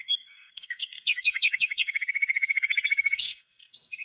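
A bird singing: a short whistle, then a run of quick down-slurred notes, then a fast, even trill that stops abruptly.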